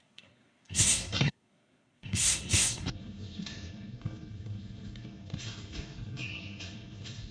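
Boxing gloves striking focus mitts in a large echoing gym, a run of sharp slaps about two or three a second over the room's noise. Before that, three short loud bursts of noise cut in and out abruptly.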